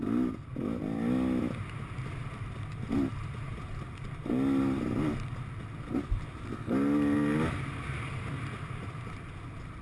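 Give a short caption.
2014 KTM 250 XC-W two-stroke dirt bike engine revving up in repeated short bursts of throttle and dropping back between them.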